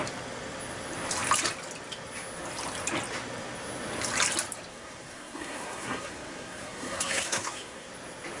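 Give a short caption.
Electrolux LTM16 Direct Drive top-load washing machine agitating its load in a rinse.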